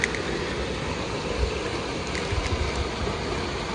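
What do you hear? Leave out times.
Steady rush of flowing river water, with a few faint clicks.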